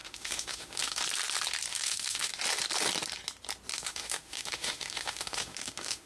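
Foil wrapper of a Panini Select basketball trading-card hanger pack being torn open and handled, a dense crinkling crackle that stops about a second before the end.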